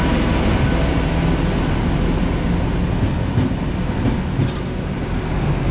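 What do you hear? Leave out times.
Electric-hauled passenger train rolling past at moderate speed: a steady rumble.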